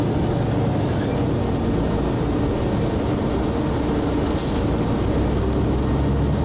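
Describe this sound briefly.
Cummins ISC inline-six diesel and Allison automatic transmission of a 2002 Blue Bird 40-foot transit bus running under way, heard from inside the passenger cabin: a steady engine drone whose pitch rises and drops as the bus moves, with a few brief rattles.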